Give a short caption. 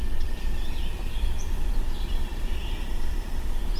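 Turkey calling.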